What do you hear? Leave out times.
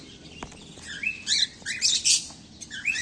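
Cockatiels chirping.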